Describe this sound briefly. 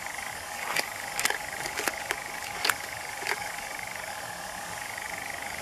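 European nightjar churring.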